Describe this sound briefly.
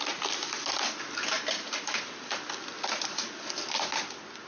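Cat's claws scratching and catching on a sisal-rope scratching post.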